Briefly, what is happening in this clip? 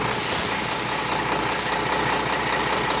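1998 Cummins ISM inline-six diesel engine running steadily at idle on a test stand during a test run.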